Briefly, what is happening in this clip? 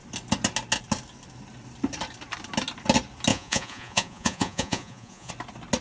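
Popcorn kernels popping in the kettle of a Cuizen tabletop kettle-style popcorn machine.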